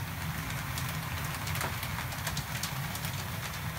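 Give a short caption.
Model trains running on the layout: a steady low motor hum with faint, irregular clicking of wheels over the rail joints.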